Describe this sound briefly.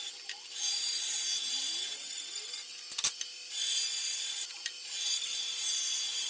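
Bandsaw running with a steady hum while its blade cuts through a wooden handle blank.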